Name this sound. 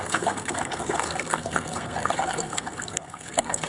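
water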